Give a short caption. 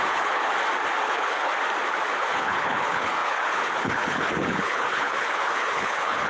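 Shallow river water rushing steadily over stones, with a few brief low bumps.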